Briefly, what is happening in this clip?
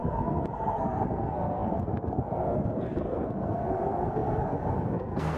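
Civil-defence air-raid sirens wailing, each rising and falling slowly in pitch, again and again, with more than one siren overlapping out of step: a missile-attack alert.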